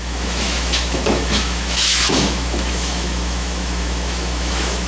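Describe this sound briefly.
Wooden stretcher frame handled on a sheet of linen on a tabletop.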